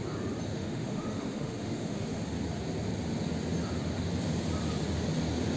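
Steady outdoor roar of noise, slowly growing louder, with crows cawing faintly a few times.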